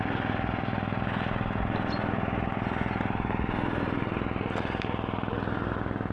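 A car engine running steadily, with an even, rapid firing pulse.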